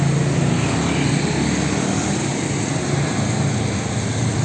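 Road traffic: the steady engine drone of passing cars and motorcycles.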